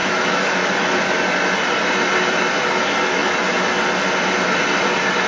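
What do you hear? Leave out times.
Vertical milling machine's spindle running steadily, a whine of many steady tones, while a tap drill for a 3 mm thread is fed into an aluminium plate.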